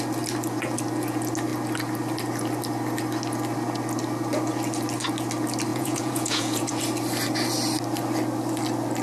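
A cat chewing wet cat food from a plastic plate close to the microphone: many small, wet clicks and smacks. A steady low hum runs underneath.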